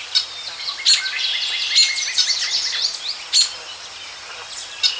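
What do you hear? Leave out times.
Rainforest birdsong: many birds chirping and trilling together.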